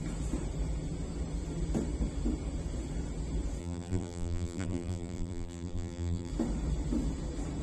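Bakery dough sheeter running: its electric motor and rollers make a steady mechanical rumble, with a few short light knocks.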